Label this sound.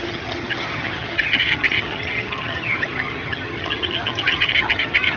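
ambience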